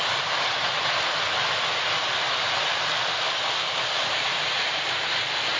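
Steady noise of a large crowd, unbroken and even in level.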